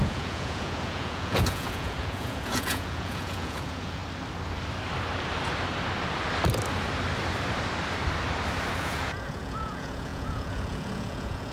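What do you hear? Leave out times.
A few knocks and clunks of gear being packed into the open boot of a Land Rover Discovery 4, over a steady low rumble.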